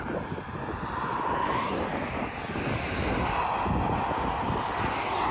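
Highway traffic passing at speed: a steady rush of tyre and engine noise that swells twice as vehicles go by, the second pass longer and louder.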